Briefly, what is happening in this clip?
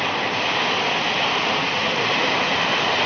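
Taiwan Railway Chu-Kuang express passenger train passing through a station without stopping.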